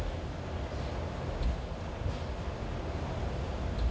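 Kawasaki-built Hong Kong Light Rail car running along the track, heard from inside the trailer car: a steady low rumble of wheels and running gear.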